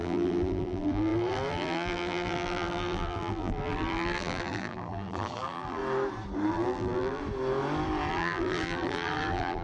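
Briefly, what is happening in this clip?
Stunt car spinning donuts. Its engine revs up and down over and over, over the screech and hiss of spinning tyres.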